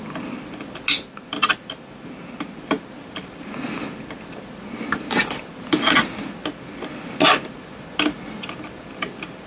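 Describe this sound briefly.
Small screwdriver clicking and scraping on a tiny screw in a plastic-and-metal model kit frame as a wrongly fitted screw is worked back out.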